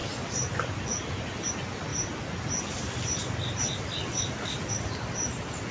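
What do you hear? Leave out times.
Insects chirping faintly.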